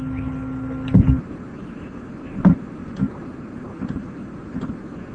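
A steady low hum cuts off about a second in with a sharp knock. A second loud knock comes about a second and a half later, then a few faint clicks.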